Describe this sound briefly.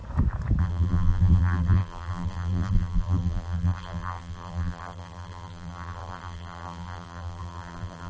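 A pot of abgoosht, a lamb and potato broth, bubbling steadily at a boil over a wood fire.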